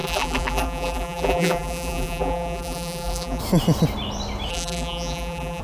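Handling noise close to the microphone as hands work a spinner's hook out of a small sunfish: a few sharp clicks early on, with faint bird chirps in the second half over a steady low background hum.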